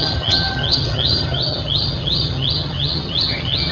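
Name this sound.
songbird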